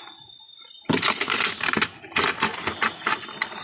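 A quick, uneven run of sharp clicks and taps on a plastic catch container starting about a second in, as a freshly caught freshwater shrimp is put in.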